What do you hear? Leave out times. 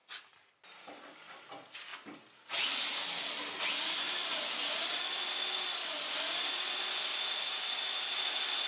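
A few sharp metal knocks and clanks as 2 mm steel blanks are worked in a bending brake.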